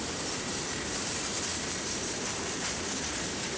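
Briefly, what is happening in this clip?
Freight train's covered hopper cars rolling past: a steady, loud rumble of steel wheels on the rails with a running clickety-clack as the wheels cross rail joints.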